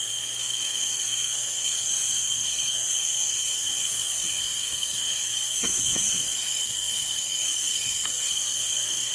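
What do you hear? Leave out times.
A steady chorus of night insects.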